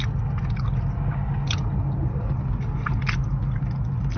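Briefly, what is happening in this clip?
Close-up biting and chewing of a Carolina barbecue chicken wing: irregular wet mouth clicks and smacks over a steady low hum.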